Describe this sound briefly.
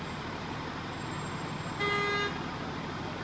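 Fire engine's diesel engine running steadily as it pulls out of the station.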